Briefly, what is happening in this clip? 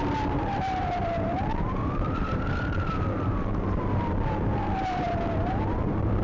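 Fire truck siren wailing.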